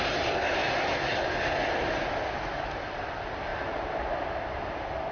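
Jet engine noise of a Boeing 777-200 twin-jet on short final for landing. It is a loud, steady rush that begins to fade about two seconds in as the aircraft passes and flares over the runway.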